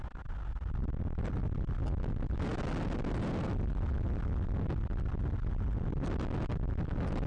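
Hurricane wind buffeting an outdoor nest-cam microphone: loud, continuous wind noise with no let-up, heavy at the low end and at the point of overloading the microphone, with a few brief crackles.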